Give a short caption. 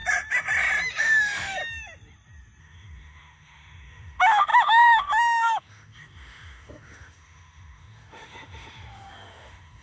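Gamefowl roosters crowing.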